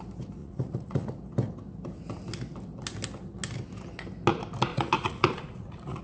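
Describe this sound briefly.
Scattered small clicks and rattles of a screwdriver turning the terminal screws and of hands handling the plastic body of a Wi-Fi light switch, over a steady low hum.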